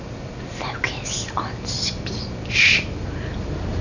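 A woman whispering a few short breathy words, without voice, the last one the loudest.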